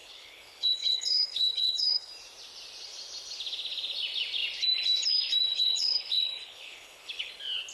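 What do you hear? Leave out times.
Running water.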